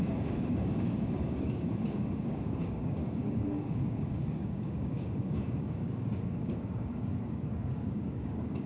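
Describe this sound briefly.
NYC subway work train of diesel work locomotives hauling flatbed and crane cars rolling past on steel track, its engines and wheels giving a heavy rumble with clickety-clack over the rail joints.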